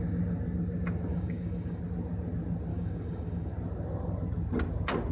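1994 Chevy C1500's 5.7-litre 350 throttle-body-injected V8 idling steadily through its Flowmaster dual-chamber muffler, heard from inside the cab. Near the end, two sharp clicks, the louder second one the door latch opening.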